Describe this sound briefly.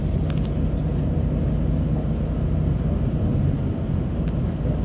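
Road vehicle's engine running steadily while driving along a wet street.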